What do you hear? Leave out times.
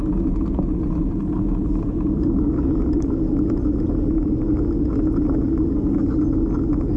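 A folding bicycle rolling over brick paving, heard as a steady, loud low rumble of tyre and road vibration.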